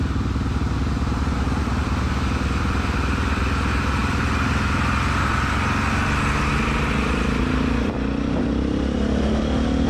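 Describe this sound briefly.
Motorcycle engine running under way, with wind rushing over the microphone.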